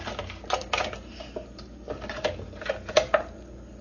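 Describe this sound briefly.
Thin plastic Easter-egg mould crackling and clicking as hands flex it and peel it away from a chocolate egg shell.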